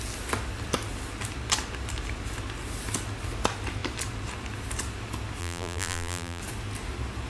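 Trading cards being handled and flipped through: scattered light clicks and soft rustles of card stock, over a steady low hum.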